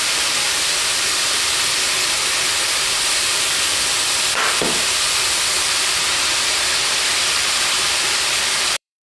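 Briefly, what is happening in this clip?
Beef pieces sizzling as they fry in a stainless steel pan.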